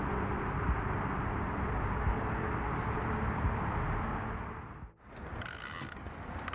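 Steady rushing of wind and choppy water around a small boat, cutting off abruptly about five seconds in. Brief scraping and clicking follows near the end.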